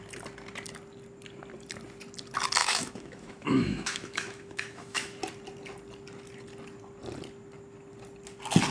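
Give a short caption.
Several people crunching and chewing pani puri: the crisp, hollow fried puri shells crack as they are broken open and bitten, in short irregular bursts of crunching. A faint steady hum runs underneath.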